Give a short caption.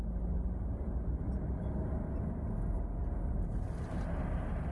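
Car driving on a multi-lane road, heard from inside the cabin: a steady, loud low rumble of road and engine noise.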